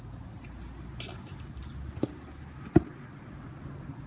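Two sharp knocks about three-quarters of a second apart, the second louder, over a low steady rumble.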